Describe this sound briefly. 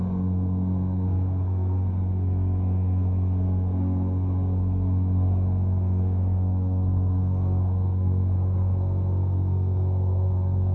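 Jabiru UL-450's four-cylinder air-cooled Jabiru engine and propeller at full takeoff power, heard from inside the cockpit as a loud, steady drone through the ground roll and climb-out.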